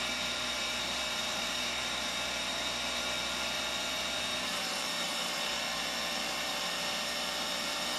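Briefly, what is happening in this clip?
CNC milling machine spindle spinning up, drilling a hole all the way through a small Uzi handguard stud with coolant spraying.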